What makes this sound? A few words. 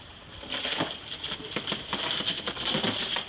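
rope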